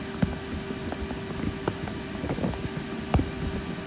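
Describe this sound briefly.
Fireworks shells bursting over the sea.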